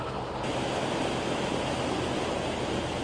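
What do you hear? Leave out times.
Swollen, muddy floodwater of a river in spate rushing and pouring over a weir, a loud, steady rushing noise.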